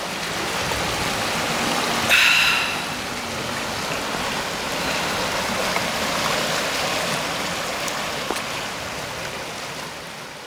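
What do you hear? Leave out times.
Water rushing steadily through the gap pulled in a beaver dam.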